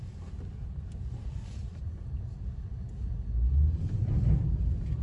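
Car driving over a deep, snow-covered road, heard inside the cabin: a steady low rumble that grows louder about three seconds in.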